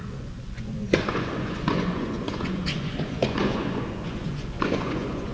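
Tennis balls knocking in an indoor tennis hall: about half a dozen sharp, irregularly spaced thuds and pops over a steady room background, the loudest about a second in.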